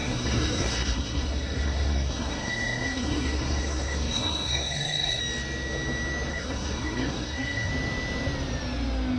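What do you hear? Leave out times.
Table saw running at speed with a steady high whine while ripping a thin plywood panel.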